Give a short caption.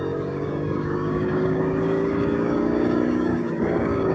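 Motorcycle engine running under way at road speed.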